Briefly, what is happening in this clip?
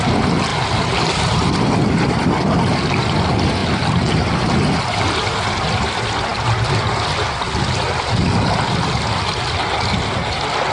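Fountain water: a small jet bubbling up in a shallow circular pool, giving a steady trickling splash, with gusts of wind rumbling on the microphone now and then.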